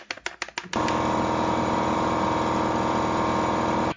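A run of quick clicks, about seven a second, then about a second in a power tool starts and runs steadily for about three seconds before cutting off abruptly.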